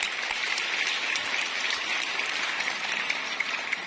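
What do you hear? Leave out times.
A large crowd of students applauding at the close of a speech.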